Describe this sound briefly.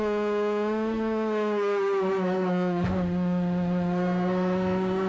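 In-car sound of a 2009 Renault Clio Cup race car's four-cylinder engine at high revs.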